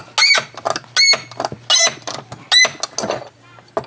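Seized transom clamp screw on a Johnson 25 hp outboard squeaking as a pipe wrench turns it loose in its threads. The squeaks are short and high, four loud ones about three-quarters of a second apart, with softer ones between.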